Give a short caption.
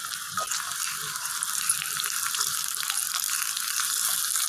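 Chopped onion and green chilli sizzling in hot oil in a miniature clay pot.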